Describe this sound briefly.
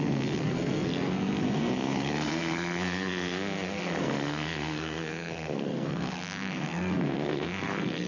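Several racing dirt bikes' engines revving up and down as the bikes ride the course, with overlapping engine notes rising and falling in pitch.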